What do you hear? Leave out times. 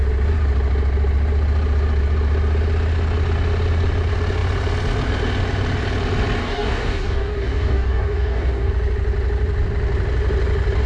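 Husqvarna Norden 901's parallel-twin engine running at low, steady revs as the motorcycle is ridden slowly.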